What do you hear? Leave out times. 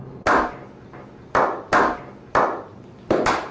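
Slow clap.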